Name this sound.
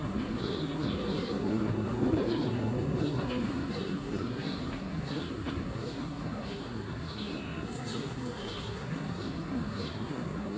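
bird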